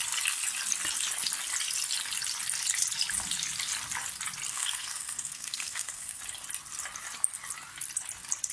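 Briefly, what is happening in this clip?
Breaded, cheese-stuffed green chilies deep-frying in hot oil in a pan: a dense, steady crackling sizzle that gradually dies down.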